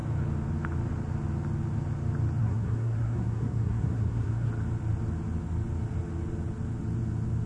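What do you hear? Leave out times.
A steady low droning rumble made of several held tones.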